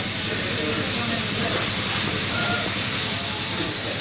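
Steady hiss of steam escaping from a miniature LMS steam locomotive.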